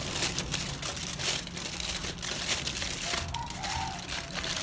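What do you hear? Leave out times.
Aluminium foil crinkling and crackling as it is folded and crimped shut by hand, on and off.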